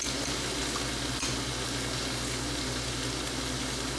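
Beaten eggs frying in melted butter in a frying pan: a steady gentle sizzle, with a few short sharp clicks in the first second and a half, the loudest about one and a half seconds in.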